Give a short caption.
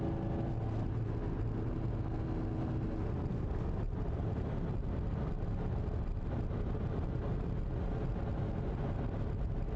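Car driving on an asphalt road, heard from inside the cabin: a steady low rumble of engine, tyres and wind.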